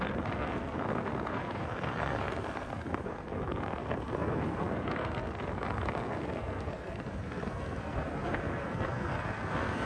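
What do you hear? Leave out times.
Wind buffeting the microphone of a moving vehicle, over a steady rush of vehicle and road noise.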